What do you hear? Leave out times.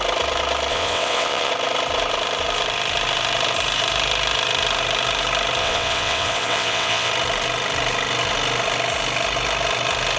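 WEN scroll saw running, its reciprocating blade cutting steadily through a wooden CO2 car blank.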